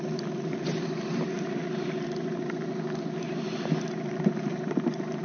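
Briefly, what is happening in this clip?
Boat motor running at a steady hum, with scattered light clicks and knocks over it.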